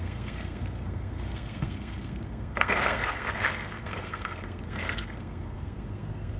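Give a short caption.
Dry food poured from a paper bag into a ceramic bowl: a rustle of the bag.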